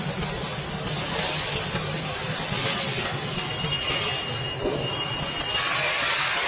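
Fine, dry red dirt pouring through fingers back into a bowl and being worked by hands: a soft, steady hiss that grows louder near the end.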